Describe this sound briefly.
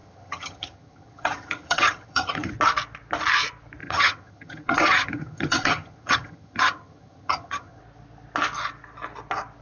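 A utensil stirring instant noodles in a metal pot, with irregular clinks and scrapes against the pot.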